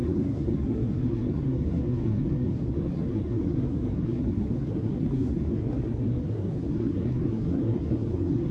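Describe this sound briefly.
Steady low rumble of a Boeing 737-700's CFM56-7B engines and airflow heard inside the cabin, with a faint steady hum above it.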